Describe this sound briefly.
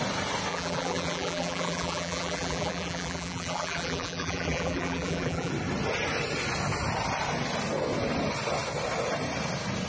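A jet of water from a hose wand spraying onto a pickup truck's metal body and the wet ground, a steady hiss that swells as the spray moves, with a steady motor hum underneath.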